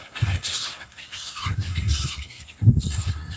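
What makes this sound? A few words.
gull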